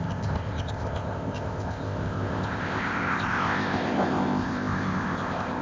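Steady outdoor vehicle noise, like traffic going by. It swells about two and a half seconds in, then eases, as a car passes.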